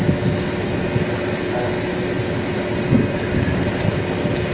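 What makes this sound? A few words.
engine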